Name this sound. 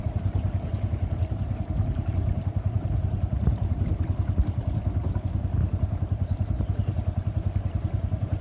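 boat engine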